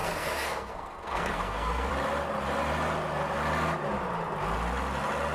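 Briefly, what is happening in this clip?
Mitsubishi 6D16 inline-six diesel engine of a boat under way.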